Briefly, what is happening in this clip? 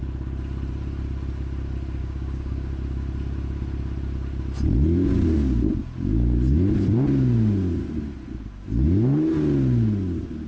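2018 Jeep Wrangler JL engine heard through a freshly installed aFe Power Rock Basher 3-inch 409 stainless steel cat-back exhaust, not yet broken in. It idles steadily when warmed up.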